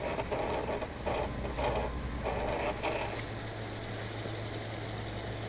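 Footsteps crunching in snow, about two a second for the first three seconds, over a vehicle engine idling steadily.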